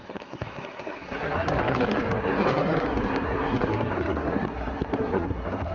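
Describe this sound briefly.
Rainstorm.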